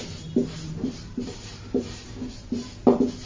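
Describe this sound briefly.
Marker pen writing on a board: a string of short, irregular strokes and taps as words are written out.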